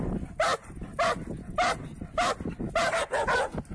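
Dogs barking at each other through a chain-link fence, a rapid run of loud barks at roughly two a second, some coming in quick pairs.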